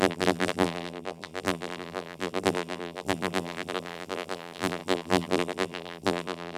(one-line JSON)
{"title": "Daren St., Tamsui District - Firecrackers and fireworks", "date": "2015-04-19 14:30:00", "description": "Firecrackers and fireworks\nZoom H2n MS +XY", "latitude": "25.18", "longitude": "121.44", "altitude": "45", "timezone": "Asia/Taipei"}